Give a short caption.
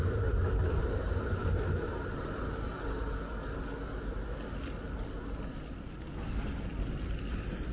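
Pedestrian crossing signal ticking slowly.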